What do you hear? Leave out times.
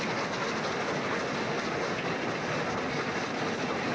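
Steam locomotive 60103 Flying Scotsman, an LNER A3 Pacific, heard from its footplate while running along the line: a loud, steady, unbroken din of wheels on the rails and the shaking, rattling cab.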